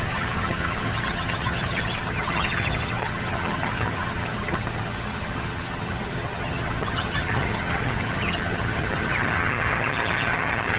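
Worn old film soundtrack noise: a steady low hum under an even hiss with scattered crackles, the hiss growing a little brighter near the end.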